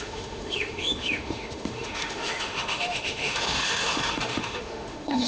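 A wooden spatula stirs potatoes and spinach in water in a clay pot, with small scraping and knocking sounds. Birds chirp briefly about half a second in, and a loud knock comes near the end.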